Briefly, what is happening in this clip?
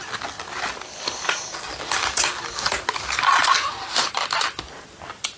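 Packaging of a set of eraser toys being torn open and crinkled, with scattered small clicks and rustles.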